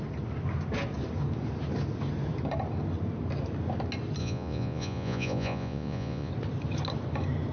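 Scattered light metallic clicks and clinks of an adjustable wrench working the braided hose's nut on a chrome angle valve, over a steady low hum.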